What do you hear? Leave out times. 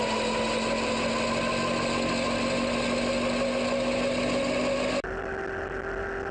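A Monarch gyroplane's engine running, its note rising slowly as power builds.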